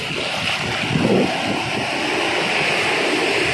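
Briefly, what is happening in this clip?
Sea surf breaking and washing up a sandy beach: a steady hiss of foaming water with low swells as waves come in.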